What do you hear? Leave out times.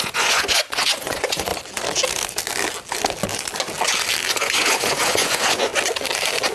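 Latex twisting balloons squeaking and rubbing against each other as they are twisted and worked by hand, a continuous scratchy, crinkly scraping with many small squeaks.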